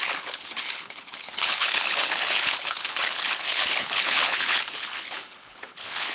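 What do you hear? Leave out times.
Crumpled paper packing rustling and crinkling as hands dig through a cardboard parcel.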